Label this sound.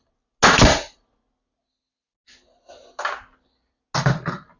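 wood impacts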